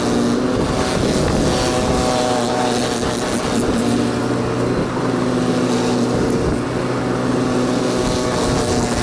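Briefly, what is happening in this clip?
Plow truck's engine running while pushing snow, a steady low rumble.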